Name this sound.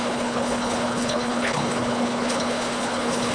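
Christmas tree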